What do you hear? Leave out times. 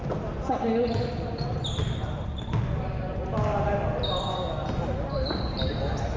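Basketball game play: a ball bouncing on a hardwood court amid players' and spectators' shouts.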